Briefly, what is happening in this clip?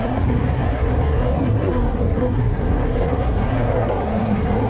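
JR 209-1000 series electric train running, heard from motor car MoHa 209-1001 with its Mitsubishi GTO-VVVF drive: steady rumble of wheels on rail with a held motor whine.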